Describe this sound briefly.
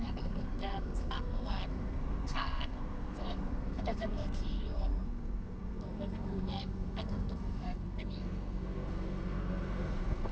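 Steady drone of a four-wheel-drive SUV's engine and tyres running over desert sand, heard from inside the cabin.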